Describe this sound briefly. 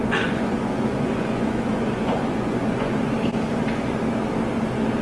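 Steady low background hum with a faint low tone, and a few faint ticks scattered through it.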